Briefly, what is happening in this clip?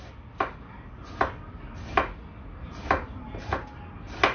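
Chef's knife chopping Korean zucchini (aehobak) on a wooden cutting board.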